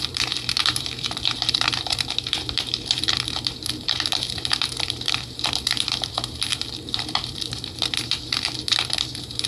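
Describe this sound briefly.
Fireplace crackling.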